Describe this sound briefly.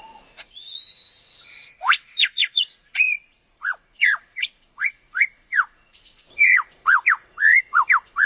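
Lyrebird calling and mimicking.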